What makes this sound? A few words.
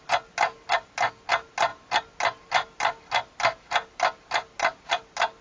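clock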